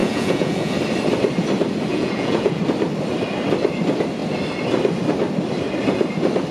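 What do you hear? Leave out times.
Freight train hauled by an EF210 electric locomotive passing a level crossing at speed: a long, steady rumble and clatter of wagon wheels on the rails.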